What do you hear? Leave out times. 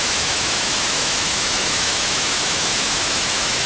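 Loud, steady hiss of static like white noise.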